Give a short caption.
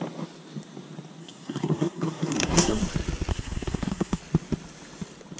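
Baitcasting reel clicking in fast runs as a hooked bass is fought on the rod.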